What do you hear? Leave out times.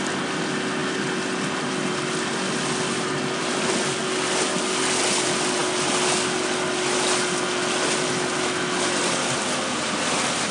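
A boat's engine running steadily while under way.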